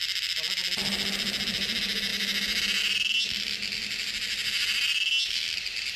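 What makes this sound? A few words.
insects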